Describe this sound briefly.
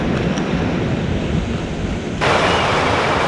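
Ocean surf and wind on the microphone, a steady rushing noise.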